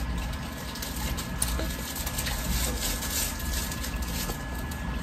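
A toddler eating strawberry pieces: faint mouth and chewing sounds and small scattered clicks of fingers on the plate, over a steady low hum.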